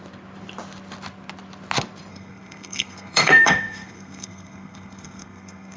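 A steel cleaver on a wooden cutting board: a knock about one and a half seconds in, then a louder clatter with a short metallic ring about halfway through as the cleaver is set down. Faint handling sounds of long green peppers being split open by hand.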